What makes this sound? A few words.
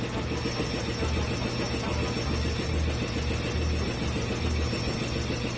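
machine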